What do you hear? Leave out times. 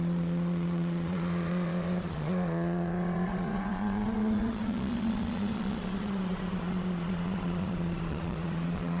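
Suzuki GSX-S1000's inline-four engine pulling and easing off in turn, its pitch rising and falling over and over through a run of bends.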